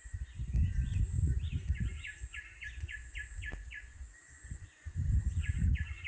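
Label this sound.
animal chirping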